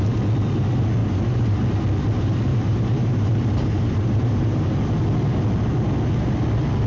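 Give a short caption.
Steady cabin noise inside an airliner descending to land: a loud, even rumble of engines and rushing air, with a faint steady hum on top and a couple of small clicks in the cabin.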